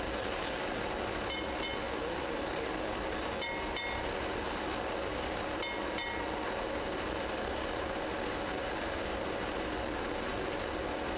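F/A-18 Hornet's twin jet engines running loud and steady at high power on a carrier catapult during the pre-launch run-up. Short paired high beeps sound three times, about two seconds apart, in the first half.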